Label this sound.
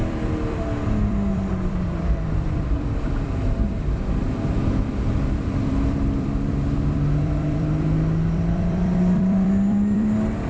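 car engine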